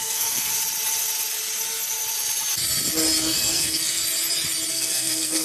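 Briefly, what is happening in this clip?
Electric angle grinder with an abrasive disc grinding the steel edge of an axe head: a steady high grinding hiss over the motor's whine.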